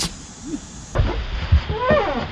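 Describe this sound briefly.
Foam packing wrap and a cardboard box rustling and crinkling as a hard plastic motorcycle saddlebag is unpacked.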